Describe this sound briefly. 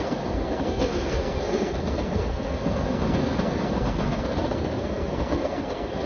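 Freight train of boxcars and tank cars rolling past close by.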